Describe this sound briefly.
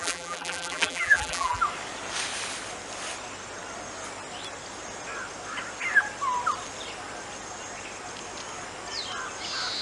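Black-hooded oriole calling: a short two-part whistled call that glides down and ends in a little hook.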